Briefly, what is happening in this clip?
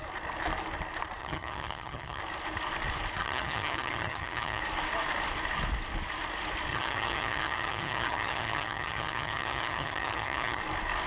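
Bicycle tyres rolling over a dirt and gravel trail at speed, making a continuous tyre noise with a steady hum. Wind buffets the microphone in irregular low gusts.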